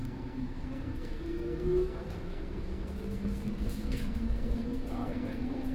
tunneltje station de Vink
station de Vink, aankomst sprinter
trainstation de Vink, arrival stoptrain
Voorschoten, The Netherlands, 8 September 2011, 14:00